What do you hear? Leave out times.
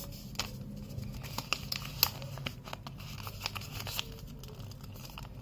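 A sheet of A4 paper being folded and creased by hand, with irregular crinkles and small sharp crackles as the paper bends and is pressed flat.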